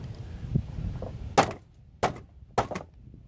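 A light click, then three sharp metal knocks about half a second apart in the second half, as the sheet-metal cover of a DirecTV receiver is struck and worked loose from its chassis.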